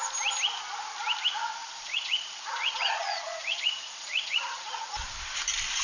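A rake scratching through dry leaves and grass for the first half-second, then a bird calling: repeated pairs of quick rising notes, about seven pairs over five seconds, over a lower rough chatter. A low rustling noise comes back near the end.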